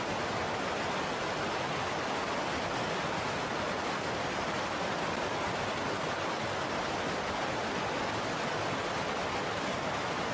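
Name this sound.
river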